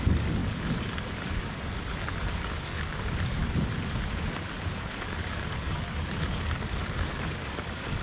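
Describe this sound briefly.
Steady rain hissing on a tiled roof and wet ground.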